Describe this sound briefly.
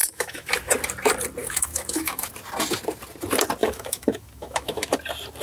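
Aftermarket amplifier wiring harness being pulled up behind a car dashboard: irregular rustling of cables and clicking and clattering of plastic connectors against the dash panels.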